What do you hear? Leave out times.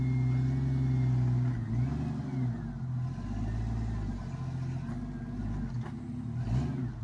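Jeep Cherokee XJ engine revving in several long pulls, its pitch rising, holding and falling, as the lifted Jeep crawls up and over concrete steps under load.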